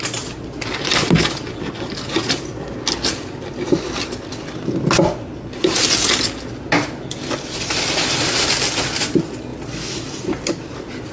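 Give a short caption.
Scissors snipping through rose stems, with rustling of the leaves and petals as the flowers are handled. There are several sharp snips.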